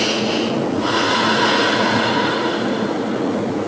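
A woman breathing audibly while holding a yoga stretch: a short breath at the start, then a longer, slower breath from about a second in.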